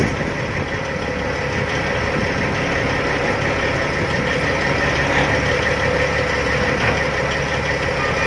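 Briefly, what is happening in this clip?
Heavy truck's engine idling steadily, heard from inside the cab.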